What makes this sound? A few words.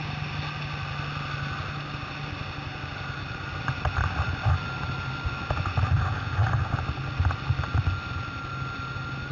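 jet ski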